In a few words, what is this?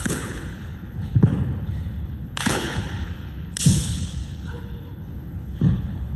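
footstamps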